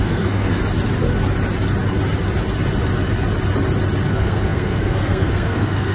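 High-pressure washer jet spraying steadily onto steel and packed dust, with a steady low machine drone underneath.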